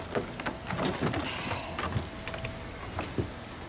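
Iguanas scrambling over wooden deck boards to a bowl of greens: scattered light clicks and scratches of claws on wood, with one sharper click shortly after the start.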